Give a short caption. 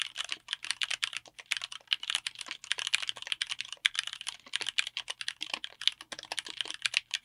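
Typing on a 60% mechanical keyboard with Cherry MX Black Clear-Top linear switches, GMK ABS double-shot Cherry-profile keycaps, an FR4 plate and an aluminium case: a dense, fast run of key clacks.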